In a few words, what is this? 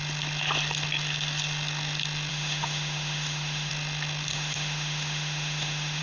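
underwater ambience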